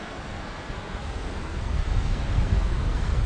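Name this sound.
wind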